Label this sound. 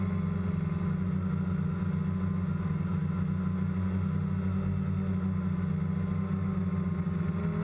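RC aircraft motor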